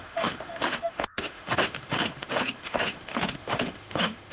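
A long-handled digging tool chopping into hard, dry packed earth in a steady rhythm, about two to three sharp strikes a second.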